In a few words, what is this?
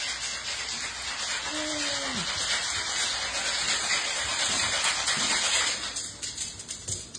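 ice cubes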